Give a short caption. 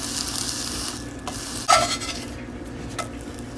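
A slotted spatula scraping and knocking against a frying pan in several short bursts as a small fried egg round is worked loose and flipped.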